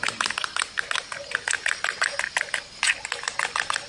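An egg being beaten in a small steel cup: a utensil clinking quickly and unevenly against the metal, several strokes a second for about three and a half seconds, then one last clink near the end.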